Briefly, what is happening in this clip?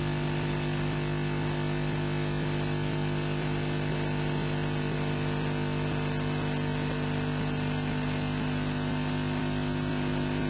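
Steady electrical hum with a thin high whine and hiss from the nest camera's audio line. It does not change, and no bird calls are heard.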